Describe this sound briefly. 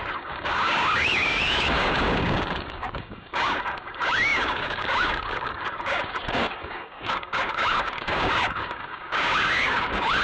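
Traxxas Rustler VXL RC truck's brushless motor whining up in pitch again and again as it accelerates, over loud rattling, tyre and wind noise picked up by a small camera mounted on the truck's shell.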